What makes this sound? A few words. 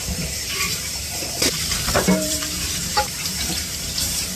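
kitchen faucet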